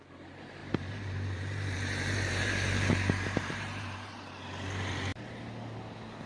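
A car driving past on a city street: a low engine hum and tyre noise swell to a peak about two and a half seconds in, then drop off sharply, with a few light clicks.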